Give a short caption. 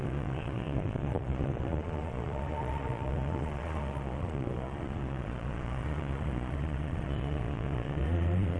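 Motorcycle riding through street traffic: the engine running steadily under heavy wind noise on the microphone.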